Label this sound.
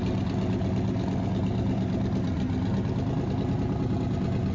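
truck engine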